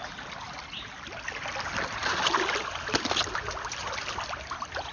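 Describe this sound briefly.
Shallow river water trickling and splashing over rocks around a drifting inner tube.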